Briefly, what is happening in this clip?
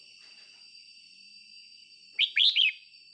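Red-whiskered bulbul singing.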